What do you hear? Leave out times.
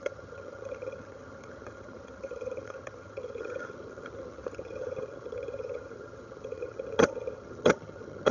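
Airsoft guns firing sharp single shots in quick succession: a string of about eight.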